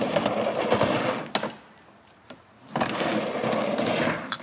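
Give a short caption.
Skateboard wheels rolling back and forth across a wooden half pipe.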